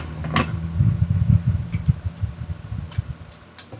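Small plastic toy building bricks being handled and pressed together: a couple of sharp clicks at the start, then a string of softer low knocks and fumbling that dies away.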